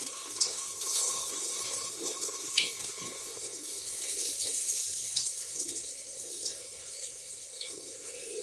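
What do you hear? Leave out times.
Battered eggplant slices (baigan pakoda) deep-frying in hot oil in a kadhai: a steady sizzle with many small crackles and pops. A faint steady hum runs underneath.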